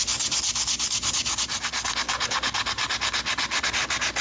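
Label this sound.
sandpaper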